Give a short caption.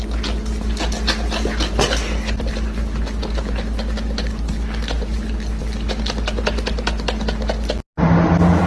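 A dog chewing and smacking its lips over food.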